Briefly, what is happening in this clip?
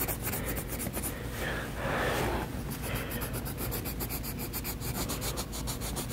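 Colored pencil scribbling on paper, faint, in quick back-and-forth shading strokes.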